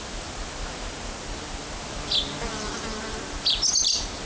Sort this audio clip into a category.
Sound effects > Animals